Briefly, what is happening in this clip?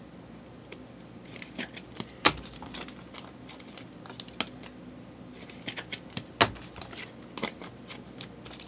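Sports trading cards being handled and flipped through by hand: faint scattered clicks and card snaps.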